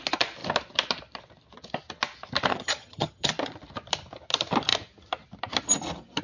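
Stiff clear plastic packaging crackling and snapping as it is pulled open by hand: a quick, irregular run of sharp clicks and crinkles.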